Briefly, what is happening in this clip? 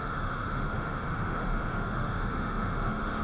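Steady riding noise of a motorcycle moving along a road: wind on the microphone mixed with engine and tyre noise, even throughout.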